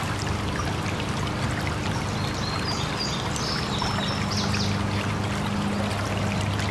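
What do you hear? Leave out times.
Running, splashing water over a steady low hum.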